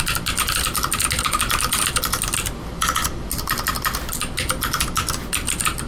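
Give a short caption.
Continuous typing on a split Ergodox Infinity mechanical keyboard with vintage Cherry G80-1813 MX Blue switches and DSA keycaps: a dense stream of clicky key presses.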